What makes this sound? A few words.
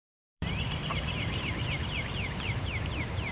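songbird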